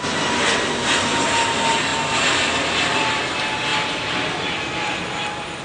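Steady street noise: a dense rumble and hiss of traffic, with a faint thin tone held for a few seconds at a time.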